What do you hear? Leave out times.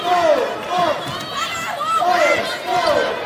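Basketball shoes squeaking on a hardwood court.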